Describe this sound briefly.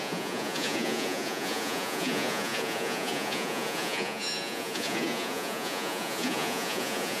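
Automatic rotary blister sealing machine running: a steady mechanical clatter full of small clicks.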